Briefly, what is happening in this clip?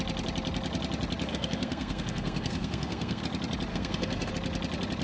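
Fishing boat's engine running steadily with a rapid, even chugging beat.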